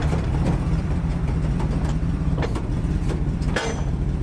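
Tow truck engine idling steadily, with light metallic clicks and one sharper clank near the end as the wheel-lift arms are fitted under a car's front wheels.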